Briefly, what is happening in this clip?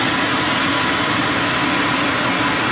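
Oxy-acetylene powder spray-welding torch burning with a steady, loud rushing hiss as it sprays metal powder onto a shaft.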